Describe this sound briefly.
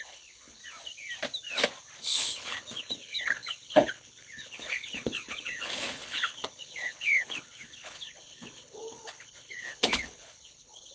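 A flock of young chickens making many short, high chirping calls.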